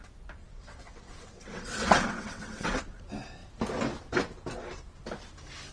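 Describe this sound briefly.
Handling noise of items being moved and set down in a lidded box with latches.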